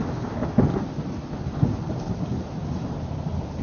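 A low rumbling noise that slowly fades, with two soft low thumps about one and two seconds in.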